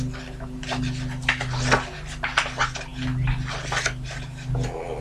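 Glossy pages of a book being flipped and handled, with a string of short, crisp paper rustles, over a steady low hum.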